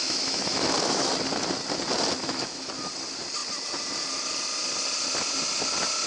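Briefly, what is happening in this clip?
Suzuki V-Strom motorcycle on the move: a steady rush of wind and road noise with the engine underneath.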